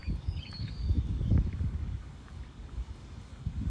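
Wind buffeting the microphone in irregular low gusts, strongest about one and a half seconds in, with a few faint high bird calls in the first second or so.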